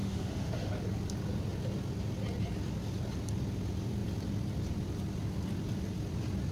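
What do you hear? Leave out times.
Steady low mechanical hum of commercial kitchen machinery, with a few faint light clicks as cream cheese is spooned into a bowl.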